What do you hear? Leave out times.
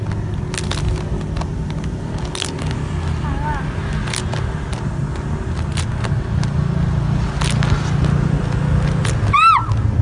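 A steady low rumble with scattered sharp claps or slaps.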